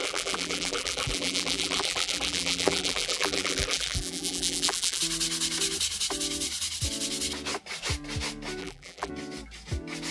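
Bristle shoe brush scrubbed rapidly back and forth over a box-calf leather shoe, working shoe cream into the leather. The scrubbing is continuous at first; from about seven and a half seconds in it breaks into separate quick strokes, about three a second.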